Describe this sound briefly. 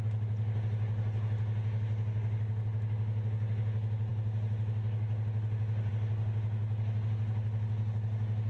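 Class 55 Deltic diesel locomotive running at rest on its twin Napier Deltic two-stroke opposed-piston engines: a steady, loud, low drone with a higher hum above it.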